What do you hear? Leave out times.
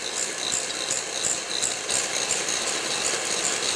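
Electric hand mixer running, its twin beaters whirring in a glass bowl of chocolate and cream cheese mixture.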